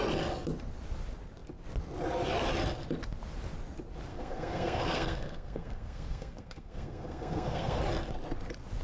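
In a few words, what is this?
utility knife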